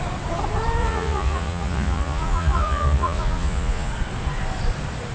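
Chickens clucking: a few soft calls in the first three seconds or so, over a steady low rumble.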